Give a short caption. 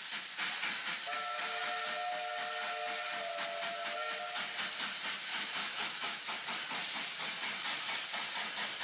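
W class steam locomotive working past under steam.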